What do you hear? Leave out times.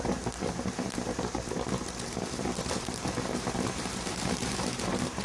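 Brothers Pyrotechnics 'Glow Worm Party' fireworks fountain burning.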